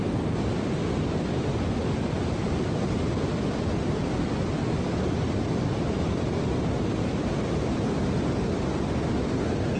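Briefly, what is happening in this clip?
Ocean surf breaking on a sandy beach, heard as a steady low rumble with no single wave crash standing out.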